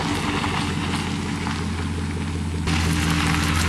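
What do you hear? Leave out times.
A 2004 Chevrolet Silverado pickup idling.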